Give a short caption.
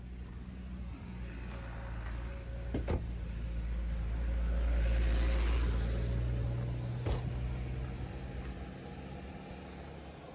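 A motor vehicle passing close by.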